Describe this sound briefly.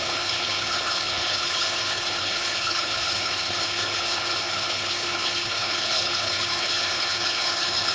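Embossing heat gun running steadily: an even blowing hiss with a thin constant whine. It is warming up over grey embossing powder on card, before the powder starts to melt.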